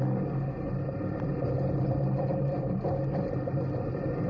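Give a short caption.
Off-road race vehicle's engine running at steady revs, heard from inside the roll-caged cockpit.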